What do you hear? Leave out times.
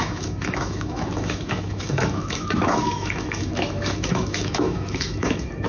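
Hands kneading a very wet, sticky bread dough in a bowl: irregular slaps, squelches and clicks.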